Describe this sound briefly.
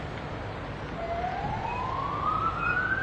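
Cars of a motorcade running past with a steady rumble.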